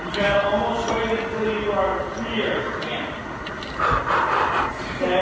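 Indistinct voices talking in the background, then a single thump about three-quarters of the way through as a gymnast jumps up into support on the parallel bars, followed by a short breath.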